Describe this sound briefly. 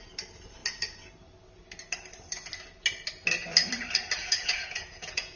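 Irregular clinks and taps of a metal spoon and kitchen vessels being handled, several with a short ring.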